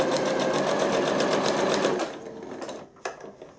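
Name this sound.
sewing machine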